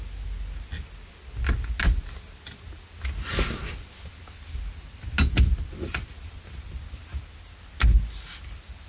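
Hard plastic parts of a clip-on car seat headrest being handled and pressed into place. Several clicks and knocks with soft rubbing between them; the loudest knock comes near the end.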